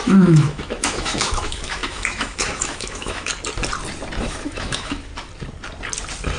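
Wet eating sounds of rice and watery masoor dal being mixed and eaten by hand: chewing, lip smacks and squelches, with many small clicks. A brief voiced 'mm' with falling pitch comes just after the start.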